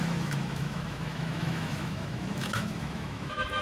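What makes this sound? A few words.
vehicle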